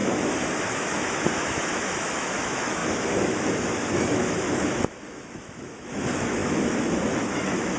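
Thunderstorm: steady rain with low rolling thunder rumbling underneath. The sound cuts out abruptly for about a second just past the middle, then resumes.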